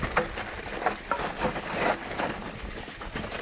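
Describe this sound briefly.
Mountain bike riding over a rough dirt trail: tyres rolling over the ground with irregular knocks and rattles from the bike, over a steady low rumble.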